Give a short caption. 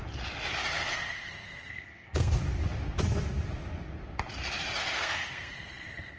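Aerial firework shells bursting overhead.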